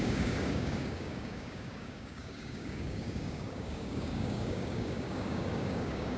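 Small waves breaking and washing up a pebble shore, loudest about half a second in, with wind rumbling on the microphone.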